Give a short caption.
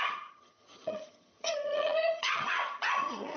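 Small dog barking repeatedly in short, sharp barks, in clusters of two or three.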